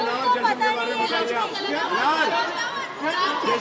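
Several voices talking over one another at once: overlapping chatter of a group of people.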